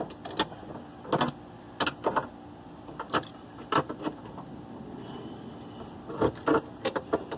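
Scattered light metallic clicks and clinks from a sheet-metal pulling clamp, its hook and a pair of pliers as they are fitted to a car's wheel housing, with a quick run of clicks near the end.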